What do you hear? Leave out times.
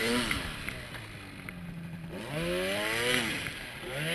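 Arctic Cat Turbo snowmobile engine running through deep powder. After a short stretch of steadier running.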